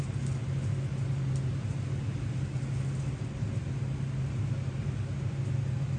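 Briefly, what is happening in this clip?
Charcoal fire burning under a roasting suckling pig.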